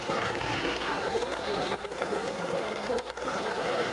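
Steady hiss of a blank VHS videotape, with two brief dropouts, about two seconds in and again about a second later.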